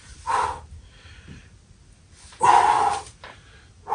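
Two forceful exhalations from a man working through a bodyweight core exercise, the second longer and louder, about two seconds apart.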